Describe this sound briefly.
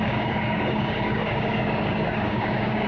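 Fire engine idling, a steady engine hum with constant tones.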